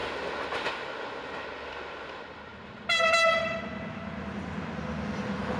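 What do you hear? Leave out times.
Diesel locomotive-hauled passenger train approaching and passing close at speed, a loud steady rumble with the rapid clickety-clack of wheels over rail joints. After it fades, a single short horn blast.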